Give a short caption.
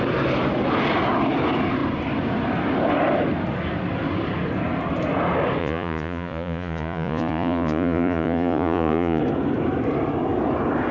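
Embraer Phenom 300 business jet's twin turbofans at takeoff power as it accelerates down the runway and climbs away.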